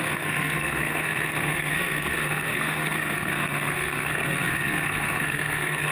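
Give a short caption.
Quadcopter's electric motors and propellers running in flight, a steady whine picked up close by a camera mounted on the craft.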